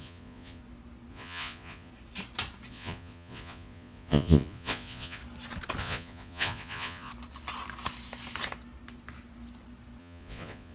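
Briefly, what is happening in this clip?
Plastic packaging of a table tennis rubber being handled and opened by hand: crinkling and rustling of the plastic with scattered clicks and a few knocks.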